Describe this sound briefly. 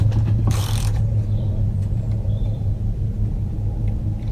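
Small metallic clicks and taps of hand tools and parts being fitted on an engine's cylinder head, over a steady low hum.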